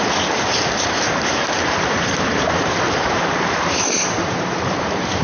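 Steady rustle of someone walking through dry leaf litter, with one short, sharp high-pitched sound about four seconds in.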